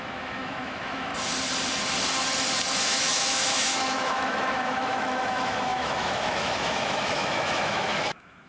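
Freight train of open wagons hauled by an electric locomotive rolling past at close range: a loud, steady rush of wheels on rail with a hiss and a few steady tones, swelling as the wagons come by. About eight seconds in it cuts off abruptly, leaving a much quieter background.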